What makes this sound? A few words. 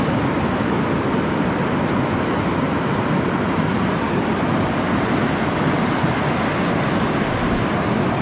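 weir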